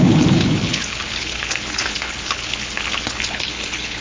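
Bacon frying in a cast-iron skillet: a steady sizzle with many scattered crackling pops. A low rumble fades out over the first second.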